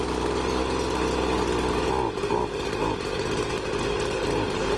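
Gasoline leaf blower running at speed, its engine note shifting and wavering from about two seconds in.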